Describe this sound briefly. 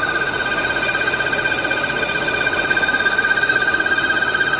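Steady high-pitched whistle with a fast flutter from a 2011 BMW F07 5 GT's 3.0-litre N55 turbo straight-six idling just after its fast-idle phase. The mechanic takes it for a torn diaphragm in the pressure-regulating valve built into the rocker cover, which lets intake vacuum pull hard on the inside of the engine.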